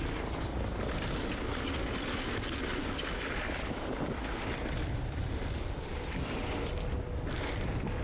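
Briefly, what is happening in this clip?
Wind rushing over the camera microphone and mountain-bike tyres rolling on a dry dirt trail during a fast descent, a steady loud noise.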